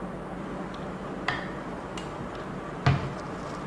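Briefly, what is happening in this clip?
A few light knocks.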